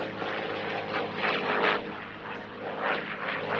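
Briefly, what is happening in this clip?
Propeller-driven WWII fighter's V-12 piston engine running through aerobatic manoeuvres overhead.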